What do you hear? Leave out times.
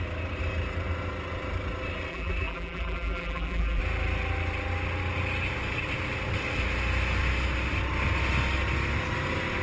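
Go-kart engine heard from the driver's seat, its pitch rising and falling again and again as the kart accelerates out of corners and eases off into them.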